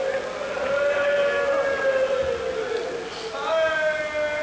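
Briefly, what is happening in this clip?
A zakir's amplified voice chanting a masaib lament in long, drawn-out held notes: one long phrase.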